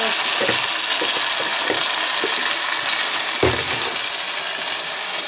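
Cubed potatoes frying in a metal pot on a gas stove: a steady sizzle, with a few spoon knocks against the pot, the loudest about two-thirds of the way through.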